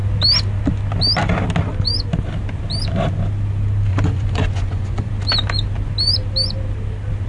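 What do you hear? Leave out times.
A downy chick peeping: short, high chirps that rise in pitch, coming in quick runs of several at a time, with scattered light taps and a steady low hum underneath.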